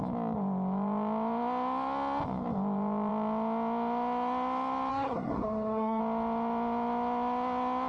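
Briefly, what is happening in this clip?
Boosted Honda Integra DC5's K20 four-cylinder engine pulling hard through the gears.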